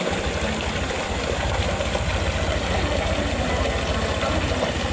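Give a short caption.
Steady running, trickling water.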